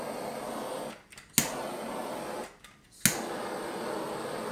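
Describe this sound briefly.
Handheld blowtorch flame hissing steadily as it is played over freshly poured epoxy resin to pop the bubbles.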